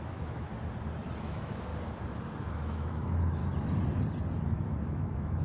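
Low, steady rumble of road traffic, growing louder about halfway through as a vehicle passes.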